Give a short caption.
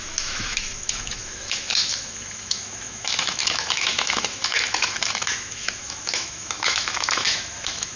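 Plastic wrapper of a Cadbury Dairy Milk chocolate bar crinkling and tearing as it is opened by hand.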